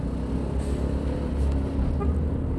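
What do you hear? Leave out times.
Road traffic heard from a motorcycle in slow, congested traffic among large trucks: a steady low engine drone.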